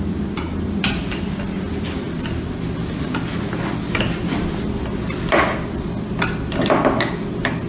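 A few light clicks and knocks of calligraphy tools handled on a table: the brush set down on the plastic ink tray and the paperweight shifted on the paper, the sharpest knock about halfway through and a small run of clicks just after, over a faint steady hum.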